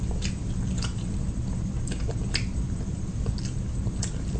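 Someone eating sushi: soft, irregular chewing clicks and smacks, with a fork picking at a California roll in a plastic tray near the end, over a low steady hum.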